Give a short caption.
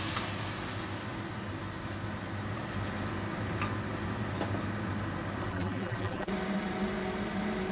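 Pork pieces sizzling in oil as they are tipped into a hot stainless-steel pan.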